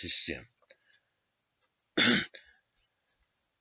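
A person coughing twice: a short cough at the very start and a louder, sharper cough a little past halfway, with a faint click between them.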